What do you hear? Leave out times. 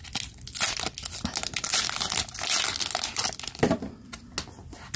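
Crinkly plastic hockey-card packaging being handled and torn, in irregular bursts of rustling and crackling.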